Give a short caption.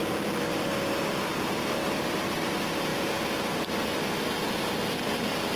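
Asphalt paver's engine running steadily under a constant broad noise while the machine lays asphalt.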